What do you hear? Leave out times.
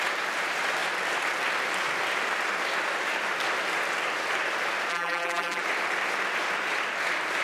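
A large audience applauding steadily.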